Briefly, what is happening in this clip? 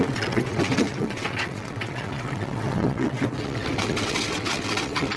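Rock crusher running: a steady machine hum with a continuous crackle of stone being broken.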